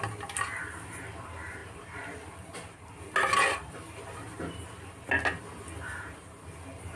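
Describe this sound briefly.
Steel serving spoon clinking and scraping against a stainless steel plate as thick curry is ladled out, a handful of sharp knocks and short scrapes.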